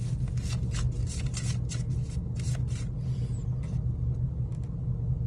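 Steady low hum inside a car's cabin, with a run of short crisp rustles and clicks through the first half and one more near the end, as of tarot cards being handled.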